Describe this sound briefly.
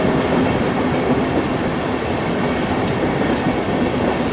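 Passenger train of coaches rolling through station trackwork.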